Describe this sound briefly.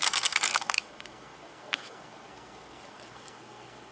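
Instant ramen boiling in a paper bowl on an induction cooker: a steady bubbling hiss with a hum.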